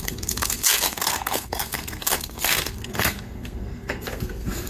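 Foil wrapper of a Pokémon Sword & Shield booster pack crinkling as it is torn open, a rapid crackle for about three seconds that then dies down.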